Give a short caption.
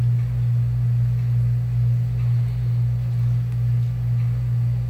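A steady low electric hum, with a few faint light clicks over it.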